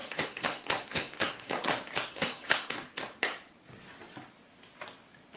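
A tarot deck being shuffled in the hands: a quick, even run of card slaps, about four or five a second, that stops about three seconds in, followed by a few faint clicks of cards.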